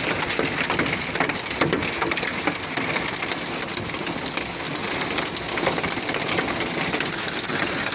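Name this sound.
hail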